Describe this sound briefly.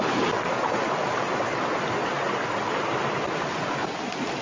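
A rocky stream flowing, a steady rush of running water, broken by a few very short gaps.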